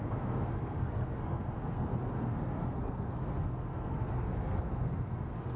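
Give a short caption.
Steady road and engine noise of a car cruising at highway speed, heard from inside the cabin.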